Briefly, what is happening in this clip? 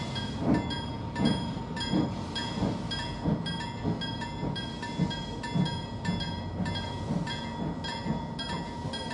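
Level-crossing bell ringing in a fast, even beat throughout.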